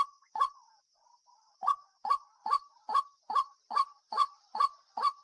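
White-breasted waterhen calling: a run of short, loud, repeated call notes, about two to three a second, broken by a pause of about a second near the start before the series picks up again.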